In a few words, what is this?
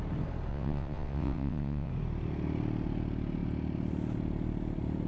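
motorcycle engine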